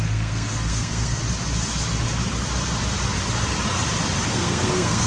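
Steady background noise: a low motor hum under an even hiss, with no distinct events.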